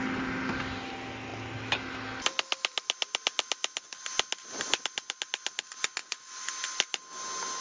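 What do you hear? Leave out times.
Steady hum of a coal forge's air blower.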